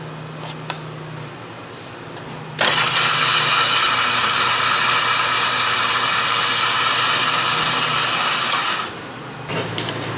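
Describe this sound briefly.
Electric ice-shaving machine.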